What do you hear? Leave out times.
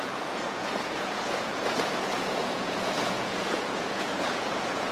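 Water rushing and splashing from a passing motorboat's hull and wake, with a steady low engine hum underneath.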